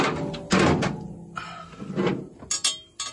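Two dull thunks about a second apart, then a few light metallic clicks near the end, from hands and a socket wrench working on the header bolts of chrome shorty headers.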